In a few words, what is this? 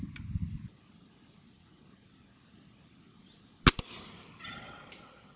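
air rifle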